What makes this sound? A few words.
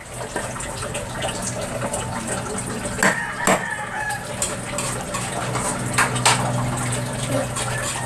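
hand saw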